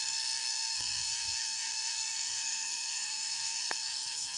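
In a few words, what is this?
buzzing drone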